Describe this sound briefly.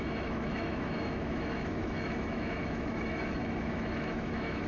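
Steady road and engine noise heard from inside a moving vehicle at highway speed: a deep rumble with a constant droning hum.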